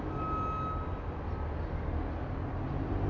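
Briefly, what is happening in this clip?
Diesel locomotives of an Adirondack Scenic Railroad passenger train running with a low engine rumble.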